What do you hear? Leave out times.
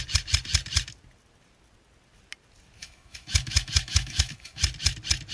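Airsoft electric rifle (AEG) firing full-auto bursts.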